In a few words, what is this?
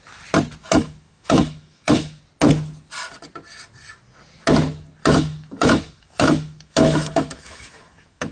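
bamboo strikes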